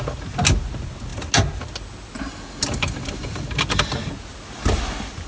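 Ignition key switch and keys being worked to turn a Peugeot Partner's ignition off and on again: two sharp clicks less than a second apart, then a run of lighter clicks and a duller thump near the end.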